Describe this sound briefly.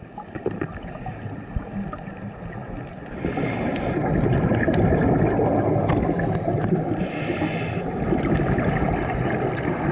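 Scuba diver breathing through a regulator underwater.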